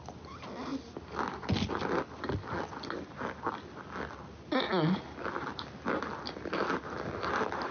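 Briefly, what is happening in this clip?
A person biting and chewing crumbly white chunks of a homemade microwaved brick, making soft, scattered crunches.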